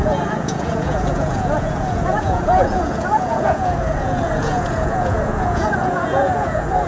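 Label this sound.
siren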